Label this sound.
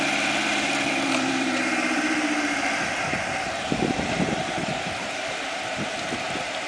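car engine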